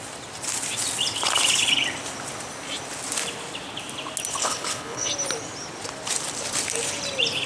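Tomato plants' leaves and stems rustling and crackling as ripe cherry tomatoes are picked by hand. Birds are calling over it: a short buzzy trill twice, and a low, arched call twice in the second half.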